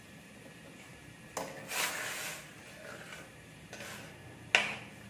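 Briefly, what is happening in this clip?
A metal utensil stirring spice paste in a stainless steel wok.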